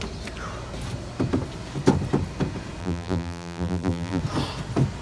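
Homemade PVC-pipe parallette bars knocking and rattling against the wooden deck under a set of dips: a string of irregular light knocks.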